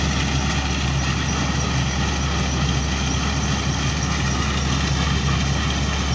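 Massey Ferguson MF 186 combine harvester running steadily while threshing wheat: an even mechanical drone of engine and threshing gear.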